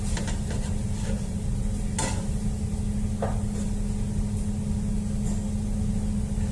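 Light clicks and scrapes of a knife and bread slices on a metal sheet pan, with one sharp click a little over one and a half seconds in, over a steady low hum.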